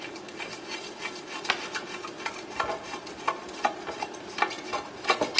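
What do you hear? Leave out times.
Handling noise as a force sensor is worked loose from under an aluminium track: irregular small clicks, taps and rattles of plastic parts and cables.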